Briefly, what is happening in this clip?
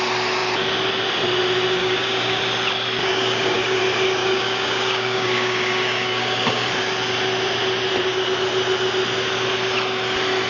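Shop vacuum running steadily on the dust port of a pocket-hole jig.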